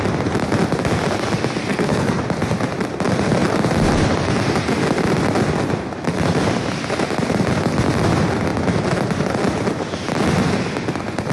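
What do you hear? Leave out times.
Mascletà.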